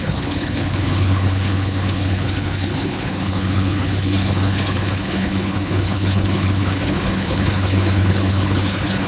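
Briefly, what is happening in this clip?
Kubota DC70 Plus combine harvester's diesel engine running steadily while it harvests rice.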